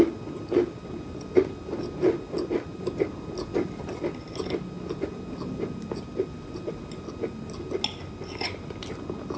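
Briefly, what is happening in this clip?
Close-miked eating of crackers spread with guava jam: crisp bites and crunches with scattered clicks.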